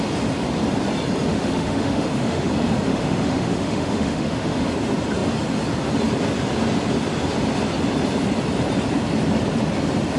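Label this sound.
freight train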